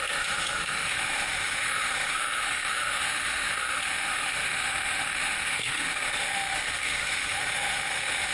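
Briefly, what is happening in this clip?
Fishing trawler's engine running steadily while the trawl net is hauled up alongside, with water splashing against the hull. A few sharp knocks.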